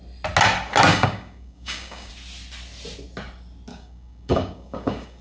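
Tableware being set down on a table: two loud knocks about half a second in, then a few lighter knocks near the end, over a faint low hum.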